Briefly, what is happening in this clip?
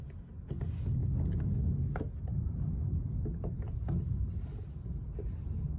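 A cardboard smartphone box being handled and turned over on a wooden table: a few sharp knocks.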